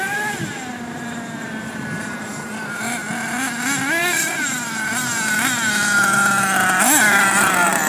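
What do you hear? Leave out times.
A radio-controlled truck's small two-stroke engine revving up and down as the truck runs at speed, its pitch rising and falling again and again.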